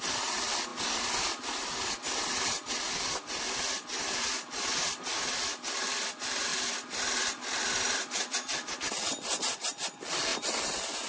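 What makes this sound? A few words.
wood lathe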